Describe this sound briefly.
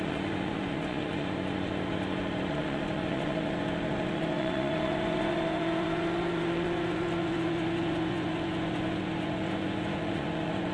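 Goggomobil's small air-cooled two-stroke twin engine running under way, heard from inside the car.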